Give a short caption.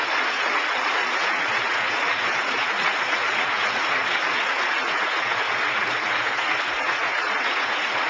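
Large audience applauding, a dense, steady clapping that holds at full strength throughout.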